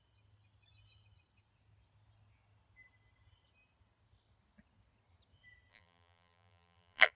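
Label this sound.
turkey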